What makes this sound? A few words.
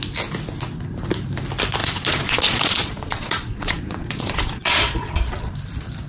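handling noise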